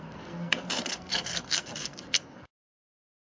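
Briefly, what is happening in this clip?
A flat steel scraper picking and scraping loose mortar out of cracked joints in a brick wall.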